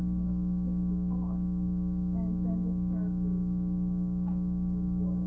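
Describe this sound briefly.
Loud, steady electrical mains hum in the recording, with a woman talking faintly beneath it; her voice is recorded very low, so the hum is the loudest thing.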